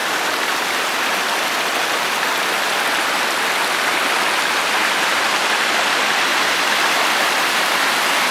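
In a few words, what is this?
river cascade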